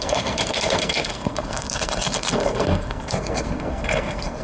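Fingers pressing and working a gritty bonsai soil mix of pumice, akadama and lava rock around a larch's roots in a small terracotta pot: a run of small crunches and grainy rustles, with one louder knock about three seconds in.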